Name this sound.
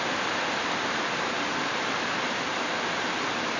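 rain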